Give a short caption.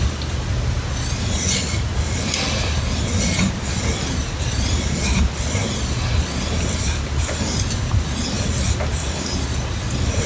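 ESEE-3 knife blade being polished on a wet Suehiro Debado waterstone.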